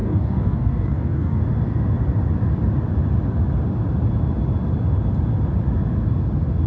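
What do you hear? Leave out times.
Cabin noise from a window seat of a British Airways Airbus A350 at takeoff, its Rolls-Royce Trent XWB engines at takeoff thrust: a loud, steady low rumble with faint high whining tones as the jet rolls down the runway and climbs away.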